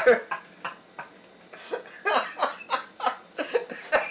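Men laughing hard: a loud burst at the start, a short lull, then repeated bursts of laughter from about two seconds in.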